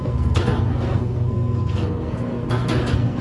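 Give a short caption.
Egg grading machine running with a steady motor hum, while eggs roll along its rails and drop into the sorting lanes with irregular clicks and knocks.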